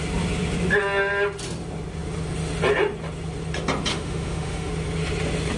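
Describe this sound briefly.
Purse seiner's engine running steadily under way, with wind and churning wake noise.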